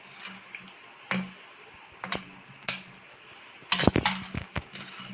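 A kitchen utensil clinking and knocking against a ceramic plate as boiled raw-banana slices are set down on it: about half a dozen separate knocks, with a quick cluster of them about four seconds in.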